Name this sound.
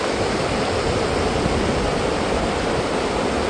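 river rapids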